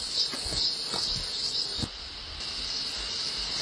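A steady, high-pitched insect chorus buzzes without a break and cuts off at the very end. A few soft low thumps in the first half fit footsteps on rock.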